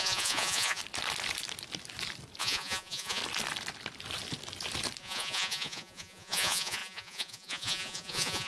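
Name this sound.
slime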